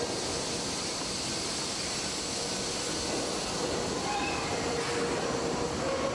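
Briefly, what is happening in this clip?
New York City subway train of stainless-steel cars pulling into an underground station: a loud, steady rush and rumble of wheels and motors.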